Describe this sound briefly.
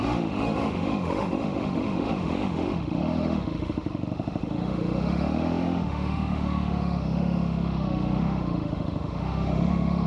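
Yamaha motocross bike's engine being ridden hard around a dirt track, revving up and down, its pitch rising and falling again and again with throttle and gear changes.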